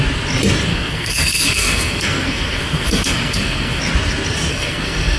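Soldering iron tip working tinned tabbing wire along a solar cell's busbar: light metallic ticks and a short scraping hiss. There is a click just under half a second in, a brief scrape soon after, and a few more ticks around two and a half seconds in.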